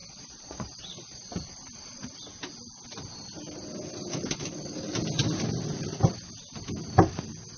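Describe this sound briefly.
Steady high-pitched chorus of insects in a summer yard, with scattered soft clicks throughout.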